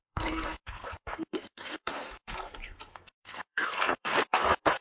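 A dog wading in the shallow lake water, splashing and sloshing. The audio breaks up into short fragments and is louder in the second half.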